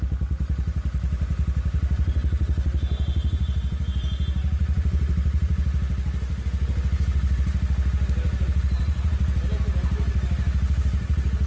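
TVS Ntorq 125 Race Edition scooter's single-cylinder air-cooled 125cc engine idling steadily, heard close to the exhaust, with a rapid, even exhaust pulse.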